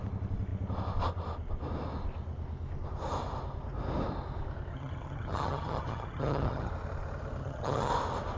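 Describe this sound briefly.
Yamaha Tracer 9 GT's three-cylinder engine running at low speed, a steady low hum whose pitch shifts a couple of times.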